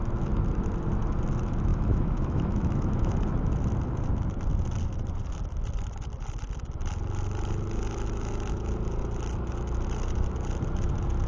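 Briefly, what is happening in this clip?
A motor vehicle's engine running on the move, with road and wind noise heavy on the camera's microphone.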